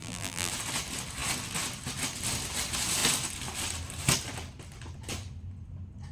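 Plastic courier mailer bag crinkling and rustling as it is handled and opened, with a couple of sharper crackles; about four and a half seconds in it dies down to a few faint ticks.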